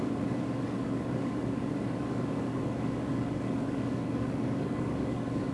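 Steady low mechanical hum with a faint hiss, unchanging throughout: the room's background noise from a fan or ventilation.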